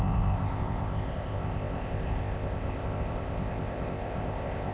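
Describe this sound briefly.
Diesel engine of a MAN NL313 (A21) city bus running steadily with a deep rumble.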